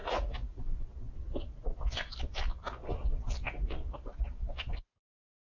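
Close-miked eating sounds: a string of sharp crunching and chewing crackles, cutting off suddenly about four and a half seconds in.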